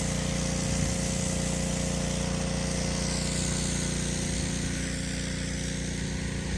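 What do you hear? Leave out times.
Gas pressure washer running steadily, its small engine heard under the hiss of the high-pressure spray blasting flaking paint off a cinder-block wall.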